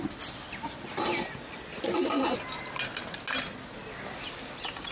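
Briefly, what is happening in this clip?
Chickens clucking a few short times, with a few light clicks like a steel ladle touching steel dishes.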